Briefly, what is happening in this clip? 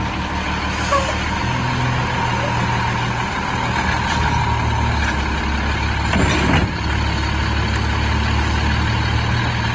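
Diesel Autocar WXLL garbage truck with a McNeilus Autoreach side-loading arm, its engine running steadily with a steady thin whine over it. Several short, sharp sounds break through.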